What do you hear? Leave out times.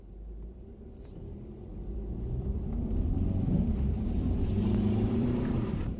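Honda CR-V 1.6 i-DTEC four-cylinder turbodiesel driving.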